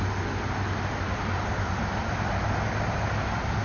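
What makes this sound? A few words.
traffic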